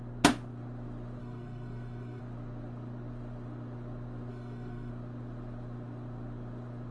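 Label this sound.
capacitor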